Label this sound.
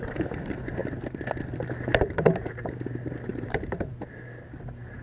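running footsteps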